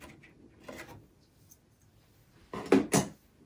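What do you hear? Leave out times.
Memory modules being unlatched and pulled from the motherboard slots of a Dell OptiPlex small-form-factor PC: a string of short plastic clicks and knocks as the slot latches snap open and the sticks come free.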